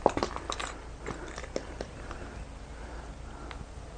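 Nearly quiet, with a few faint scattered clicks and crunches, most of them in the first two seconds and one more near the end.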